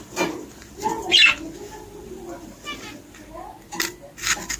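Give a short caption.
A small paper card and cord being handled: several short rustling, scraping noises.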